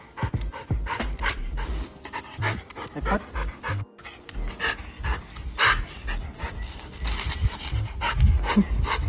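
Blue merle Australian Shepherd panting hard with its mouth open, a quick, uneven run of breaths in and out.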